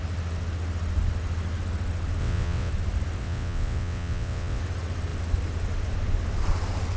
Chanceaux, France - Locusts
Near an sunny path in a green nature everywhere, locusts are singing into the grass, and stop baldly nobody knows why !
29 July 2017